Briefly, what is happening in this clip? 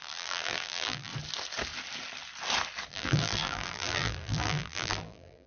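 Slime thick with foam beads being squeezed and kneaded by hand, the beads crackling and crunching in dense, irregular bursts.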